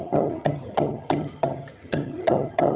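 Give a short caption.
A pestle pounding dried corn kernels in a mortar, cracking them into grits.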